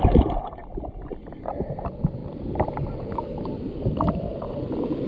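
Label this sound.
sea waves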